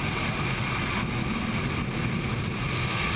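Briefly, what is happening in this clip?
Boeing 777F's GE90 jet engines and rushing airflow during the initial climb after takeoff: a loud, steady roar.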